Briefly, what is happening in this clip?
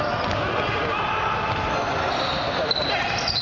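A basketball bouncing on a hardwood gym floor during play, with voices echoing around a large gymnasium.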